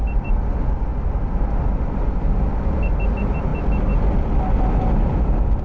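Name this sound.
car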